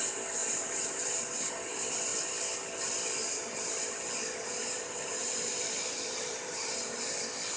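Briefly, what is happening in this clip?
Gravity-feed airbrush spraying white paint onto a shirt: a steady high hiss of air and paint that flickers as the trigger is worked.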